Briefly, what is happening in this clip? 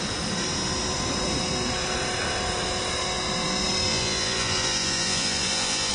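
Electric RC helicopter (eSky Belt CP on a B.A.D. flybarless frame) in flight, its motor and rotor making a steady high whine whose pitch swoops up and down as it passes back and forth.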